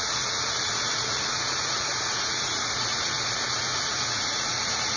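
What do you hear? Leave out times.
Power drill turning a 4-inch earth auger bit, boring a post hole in the ground.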